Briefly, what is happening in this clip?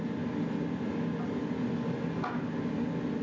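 Steady loud drone of a running blower.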